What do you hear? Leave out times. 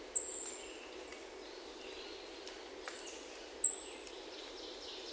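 Several woodland birds singing, hermit thrush among them.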